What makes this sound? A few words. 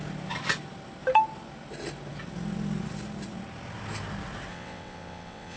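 pipe bending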